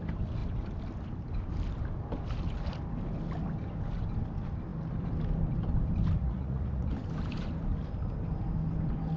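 Wind buffeting the microphone over choppy water lapping and slapping against a kayak hull, with a steady low hum underneath and scattered short splashes.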